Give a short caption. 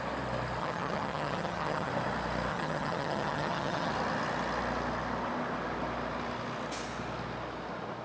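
A Class 108 Derby Lightweight diesel multiple unit's underfloor diesel engines running as the two-car train passes.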